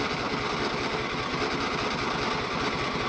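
John Deere L120 riding mower's Briggs & Stratton OHV engine running steadily just after starting, with a newly fitted fuel pump on an engine that had been starving for fuel.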